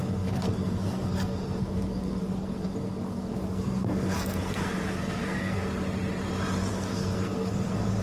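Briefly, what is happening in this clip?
A steady machine hum with a constant low tone.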